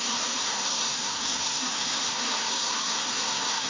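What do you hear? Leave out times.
Vertical band resaw running steadily with its blade cutting lengthwise through a large timber beam, a continuous mechanical whine and hiss.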